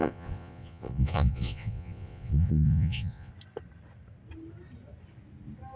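Light metallic jangling and scattered sharp clicks, with low thumps about one and two seconds in, fading to faint background in the second half.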